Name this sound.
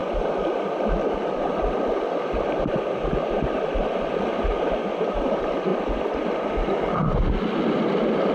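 stream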